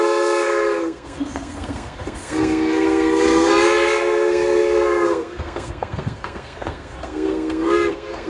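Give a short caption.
A steam train rolls past, the wheels of its passenger coaches rumbling and clicking over the rail joints.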